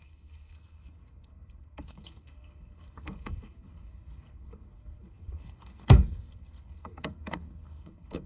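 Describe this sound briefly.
Gloved hands handling the plastic air filter housing and intake tube of a Duramax diesel: scattered clicks and knocks.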